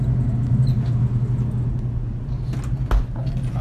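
Steady low hum of a supermarket's background, with one sharp knock about three seconds in.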